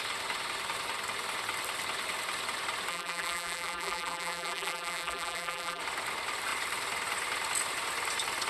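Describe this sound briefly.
Vintage tractor engine running steadily as it pulls a plough, growing gradually louder as it comes closer.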